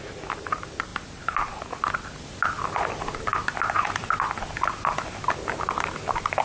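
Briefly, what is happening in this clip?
Shaving cream foam being squished and worked by hands close to the microphone, with irregular wet crackles and squelches.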